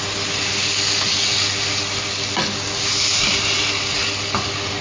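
Onion, tomato and spice mix sizzling in a wok with a cup of water just added, while a wooden spatula stirs it and knocks against the pan a few times.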